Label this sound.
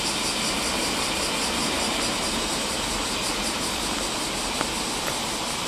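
hiss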